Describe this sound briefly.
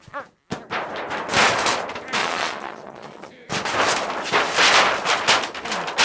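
Large sheet of seamless backdrop paper being ripped and crumpled. The tearing comes in two long, loud, ragged stretches with a short break between them.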